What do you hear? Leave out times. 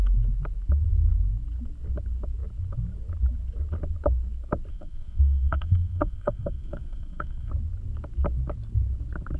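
Underwater rumble of water moving past a camera housing.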